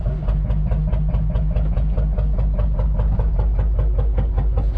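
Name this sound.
boat engine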